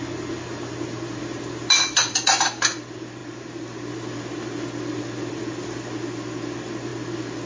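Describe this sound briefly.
A steady low kitchen hum.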